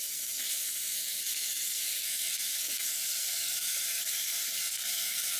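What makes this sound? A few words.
frying meat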